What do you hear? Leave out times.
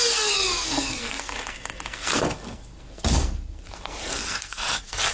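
CNC router spindle spins up and runs steadily with a high whine.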